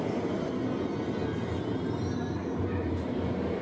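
Loud, steady rumbling noise inside the Pinocchio dark ride, with no clear tune or voices: the sound of a ride car moving along its track through the whale scene.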